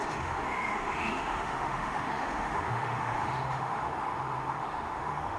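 Steady outdoor background noise, a hiss with a low hum under it, with faint bird chirps about once a second.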